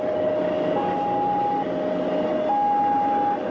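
Two-tone police siren, a high and a low note alternating, each held a little under a second.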